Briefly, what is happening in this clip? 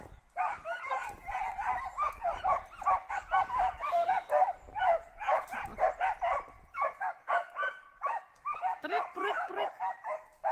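Several hunting dogs barking rapidly and without pause, baying at a squirrel up in the trees.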